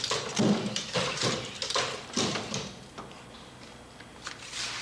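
Powered bipedal walking robot clattering on its wooden walkway: a dense run of irregular knocks and clacks lasting about three and a half seconds, then a few softer knocks near the end.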